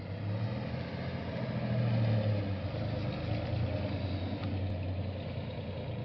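A 1969 GMC 1500 pickup's original cast-iron 305 cubic-inch GMC V6 running as the truck pulls away and drives slowly at low revs. The engine note rises a little about one and a half seconds in, then stays steady.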